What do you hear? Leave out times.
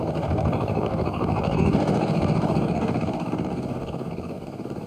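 Small garden tractor's engine running as it tows a trailer loaded with tomato boxes, with an even, rapid firing pulse.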